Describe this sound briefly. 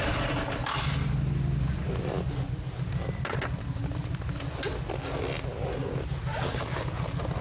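V-twin cruiser motorcycle engine running at low speed, heard from on the bike as it creeps along.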